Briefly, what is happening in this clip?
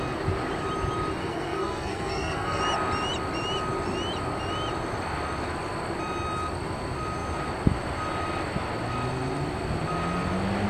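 Vehicle reversing alarm beeping at an even pace.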